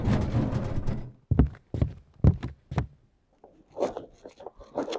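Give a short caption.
Off-screen thuds, knocks and rustling of someone fetching and carrying cardboard parcels.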